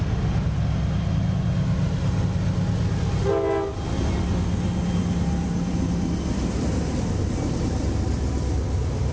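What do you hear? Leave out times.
A diesel freight locomotive's air horn sounds at a grade crossing.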